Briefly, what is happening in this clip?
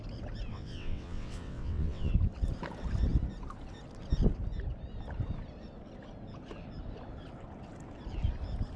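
A flock of waterbirds calling constantly in many short calls.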